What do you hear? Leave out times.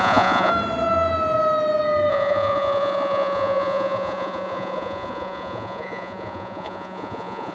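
Fire truck siren on a responding 2014 Pierce Quantum.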